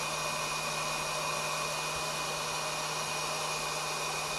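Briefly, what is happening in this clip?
JCD 8898 rework station's hot air gun fan blowing steadily, with a low hum and a thin high whine. It is in its cool-down run at the lowest setting, 100 degrees, after being docked in the station, just before the automatic shut-off.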